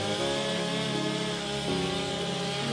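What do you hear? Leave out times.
Stihl gas chainsaw running at high revs while cutting into western red cedar. The engine pitch dips and climbs back several times as the throttle is let off and squeezed again between cuts.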